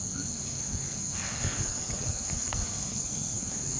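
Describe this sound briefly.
Steady, continuous high-pitched insect chorus in a late-summer marsh, over a low rumble and a few faint clicks.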